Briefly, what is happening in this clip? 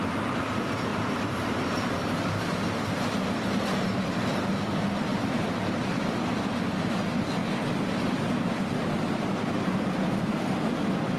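A freight train of car-transport wagons rolling past close by: steady wheel-on-rail running noise with the rattle of the wagons.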